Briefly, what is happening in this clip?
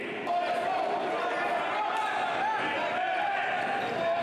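Live basketball game sound in an echoing gym: the ball bouncing, sneakers squeaking and players and spectators shouting.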